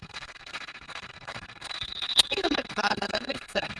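Volleyball referee's whistle, one short blast about two seconds in, signalling the serve. Around it are sharp claps and a drawn-out shout from players in the reverberant sports hall.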